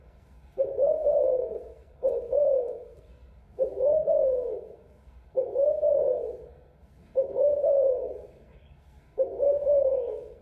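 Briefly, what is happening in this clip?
Caged spotted dove cooing over and over.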